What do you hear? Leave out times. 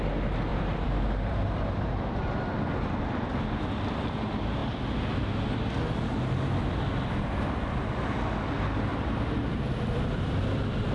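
Heavy diesel lorries passing close by one after another: engines running and tyres on the road. The passing vehicles include a hook-loader skip lorry, an eight-wheel concrete mixer and an articulated curtainsider.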